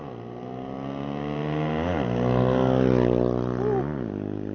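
A motorcycle engine ridden along the road, getting louder to its loudest about three seconds in. Its note twice dips and climbs again, as in a gear change, then drops away abruptly just before the end.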